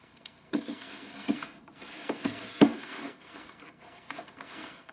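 Woven wicker basket being slid onto the lower wooden shelf of a small table. It knocks and scrapes against the wood several times, with the loudest knock about two and a half seconds in and a few softer taps near the end.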